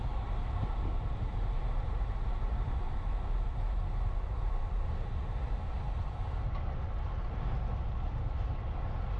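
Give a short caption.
Steady wind buffeting and rolling road noise from a bicycle ride, a continuous low rumble.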